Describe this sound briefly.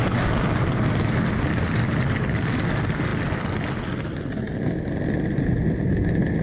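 Fireworks and firecrackers going off nonstop all around, a dense crackle of rapid bangs over a low rumble.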